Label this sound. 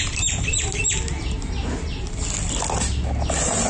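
plastic bag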